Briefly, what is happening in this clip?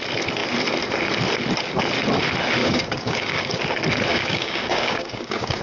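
Mountain bike being ridden quickly down a rough dirt and rock trail: a continuous rattle and crunch of tyres and frame over stones and roots, with many sharp knocks.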